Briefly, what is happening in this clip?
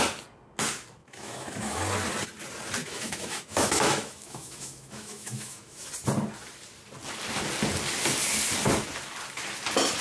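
Unboxing noises from a large cardboard shipping box: sharp snaps and knocks as its packing straps are pulled off, cardboard flaps scraping and a box cutter working.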